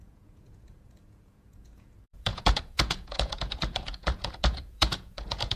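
Computer keyboard being typed on: after a quiet start, a fast run of keystroke clicks begins about two and a half seconds in and carries on until just before the end.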